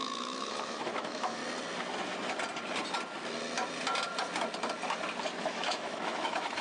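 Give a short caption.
Caterpillar D6R crawler dozer working, its diesel engine running under load while the steel tracks clank and the rear ripper tears through stony ground, with a constant rattle of knocks and crunching stones.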